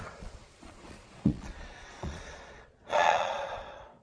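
A man's short, forceful breath out through the nose near the end, after a couple of soft bumps from handling.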